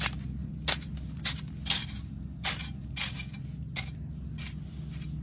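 A hoe chopping and scraping into dry, crumbly soil in a run of short, uneven strokes, about two a second, pulling earth back over fertilizer spread around a young tree.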